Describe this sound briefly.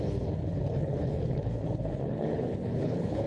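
Demolition derby cars' engines revving up and dropping back over and over, several engines running at once.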